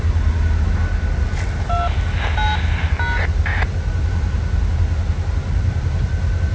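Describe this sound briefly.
Low, steady rumble of an idling diesel locomotive.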